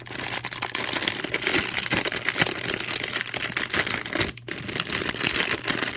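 Crinkling and rustling of a plastic blind bag being torn open and worked by hand, a steady run of sharp crackles with a brief pause about four seconds in.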